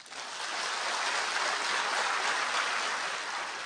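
Audience applauding. The clapping builds up over about the first second into a steady applause, then cuts off abruptly near the end.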